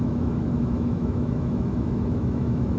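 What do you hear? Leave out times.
Steady in-flight cabin noise of an Embraer E170 jet, heard from a window seat over the wing: the drone of its GE CF34 turbofans and rushing air, with a constant low hum running through it.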